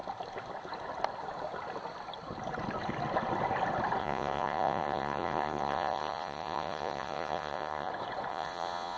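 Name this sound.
underwater bubbles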